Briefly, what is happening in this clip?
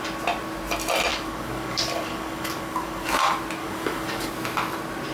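Salted peanuts rattling and clattering inside a metal tin as it is tipped up to the mouth: a handful of short irregular clatters.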